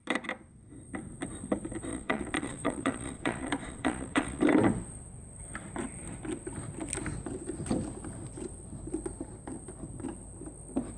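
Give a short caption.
Screws being tightened into a metal anchor-mount puck with a hand screwdriver: runs of rapid metallic clicking and scraping as the screwdriver turns, broken by short pauses, with a few louder knocks.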